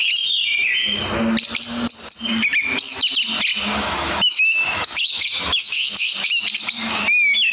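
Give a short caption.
Caged chestnut-capped thrush (anis kembang) singing loudly, a fast, varied run of chirps, whistled slurs and trills with hardly a pause.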